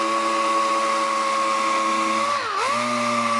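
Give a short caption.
Air-powered random orbital sander running on a sealer-coated wood surface: a steady high whine over a hiss of air.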